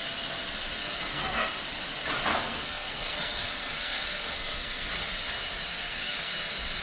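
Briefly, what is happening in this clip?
Steam locomotive hissing steadily as it stands and eases along the platform, steam escaping.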